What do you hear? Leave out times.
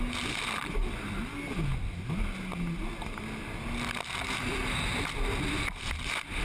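Racing jet ski engine running hard, its pitch rising and falling with the throttle, under a steady rush of wind and spray.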